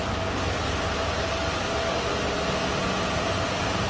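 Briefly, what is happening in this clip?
Kubota DC-70 combine harvester's diesel engine running steadily as the machine drives on its rubber tracks.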